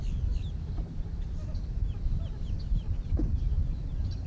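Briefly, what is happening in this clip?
Wind buffeting the microphone with a low rumble, over many birds calling in short, quick, falling chirps.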